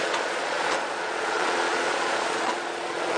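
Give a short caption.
Hydraulic log splitter running with a steady hum, with sharp cracks and knocks as the wedge forces a log apart.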